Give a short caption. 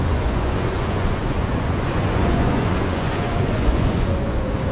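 Surf washing onto a sandy beach: a steady wash of small waves that swells and eases gently.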